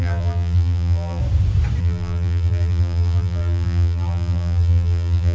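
Steady low rumble of an indoor shooting range's air handling, with faint muffled voices about half a second in; no shots are fired.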